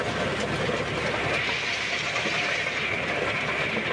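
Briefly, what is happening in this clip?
John Deere 5210 4x4 tractor's diesel engine running steadily under load, pulling a rotavator through ploughed soil, heard from the open driver's seat.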